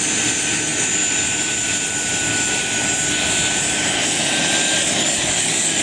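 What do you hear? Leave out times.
Radio-controlled model helicopter running with its main rotor spinning, a loud steady whine over a rushing noise.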